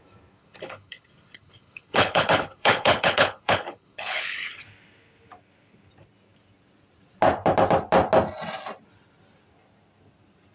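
Small plastic toy kitchen pieces being handled and set down on a hard board: two bursts of quick light plastic clacks and knocks, one about two seconds in and another about seven and a half seconds in.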